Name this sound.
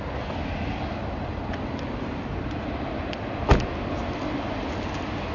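car door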